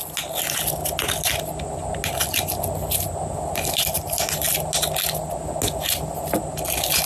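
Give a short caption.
Glitter slime being squeezed and peeled out of small plastic containers: irregular sticky crackles, pops and scrapes in clusters.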